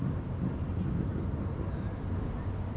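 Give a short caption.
Ocean waves breaking in the distance, heard as a steady low rumble, with wind on the microphone.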